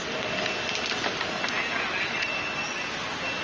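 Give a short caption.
Wok frying over a gas burner: a steady rushing hiss.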